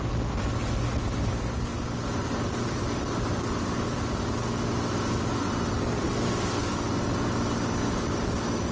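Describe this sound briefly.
Taxi boat's engine running steadily under way, a loud low drone.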